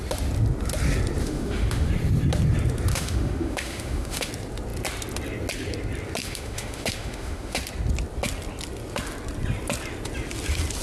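A survival knife being batoned into a log of green wood to split it, its spine struck over and over with a wooden baton. The sharp knocks come in a steady rhythm, about three every two seconds.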